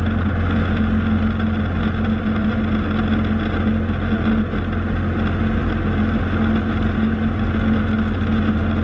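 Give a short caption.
Cessna 182's piston engine and propeller running steadily in flight, heard from inside the cockpit as an even, loud drone.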